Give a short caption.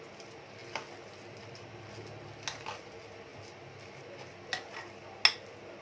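A spoon clinking against a glass mixing bowl as a thick chickpea kabab dough is stirred: several sharp clinks.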